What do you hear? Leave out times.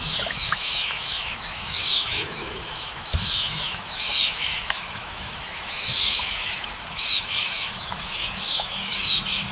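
Woodland birds singing.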